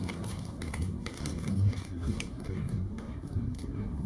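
A person chewing a mouthful of egg roll close to the microphone, with many small irregular clicks of the mouth and food.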